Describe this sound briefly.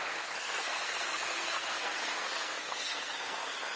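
Suzuki SV400S V-twin motorcycle riding at speed: engine running with steady wind and road noise.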